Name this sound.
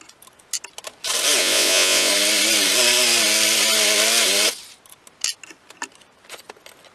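drill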